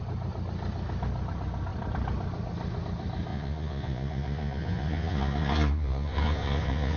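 Mercedes engine of a rebuilt GAZ-63 off-road truck running at a steady idle. It gets a little louder from about five and a half seconds in.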